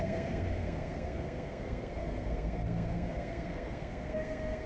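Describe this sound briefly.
Outdoor street ambience: a steady low rumble of distant road traffic.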